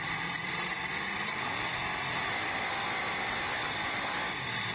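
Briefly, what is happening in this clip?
Sprint car's V8 engine heard from inside the car, running loud and unbroken on a dirt oval.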